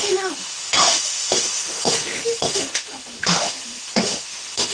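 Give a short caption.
Potatoes and greens sizzling in oil in a black iron wok over a wood fire, stirred with a spatula that scrapes and knocks against the pan in repeated, irregular strokes.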